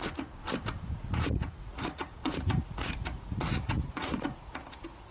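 Small wrench tightening a bolt through the cement mixer's motor hood while pliers hold the nut: a run of irregular metallic clicks and scrapes, several a second, as the tools work on the bolt and the hood shifts.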